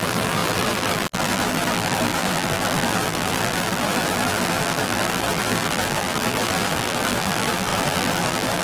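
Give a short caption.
Flood-swollen river water rushing over a low dam spillway and churning white below it: a loud, steady rush of water.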